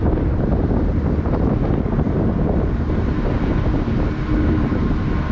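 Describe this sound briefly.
A vehicle driving along a city street, with loud rough road and engine noise.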